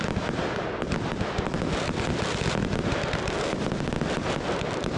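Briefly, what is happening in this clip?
Professional fireworks display.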